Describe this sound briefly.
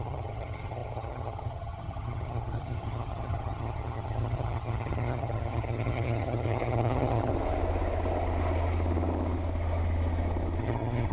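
Sikorsky S-92A helicopter running loud and steady at close range: its twin turboshaft engines and rotors make a strong, constant low hum under a dense rotor noise.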